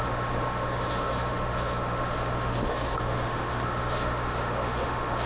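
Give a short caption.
Water poured from a small cup onto freshly packed bonsai potting mix, trickling and dripping faintly as the soil soaks it up, with a few light clicks over a steady low hum.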